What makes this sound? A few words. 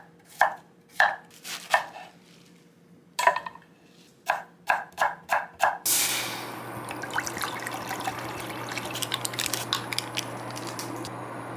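knife chopping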